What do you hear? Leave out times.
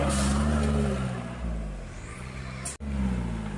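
Modified off-road Jeep's engine revving hard as it climbs a muddy slope, the pitch swelling up and falling back in repeated surges.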